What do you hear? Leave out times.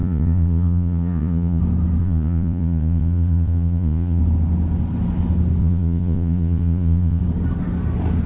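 Steady low drone of a large ship's engines running: the Taihua ferry's engines.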